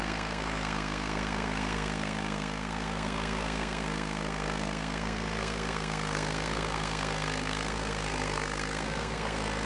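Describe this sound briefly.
Massey Ferguson tractor engine running steadily under load while pulling a two-bottom moldboard plow through sod.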